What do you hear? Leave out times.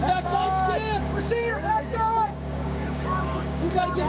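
Scattered shouts from lacrosse players and spectators, heard over a loud, steady low mechanical hum.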